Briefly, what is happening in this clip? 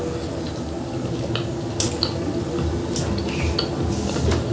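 Close-miked chewing of puri and curry.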